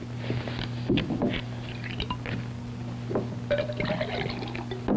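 Liquid poured from a bottle into a glass, with several sharp knocks of glass or bottle set down on the desk, the loudest just before the end.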